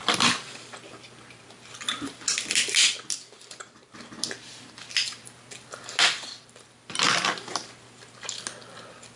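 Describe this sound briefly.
Cooked lobster shell being cracked and pulled apart by hand: scattered cracks, snaps and tearing sounds, with chewing between them.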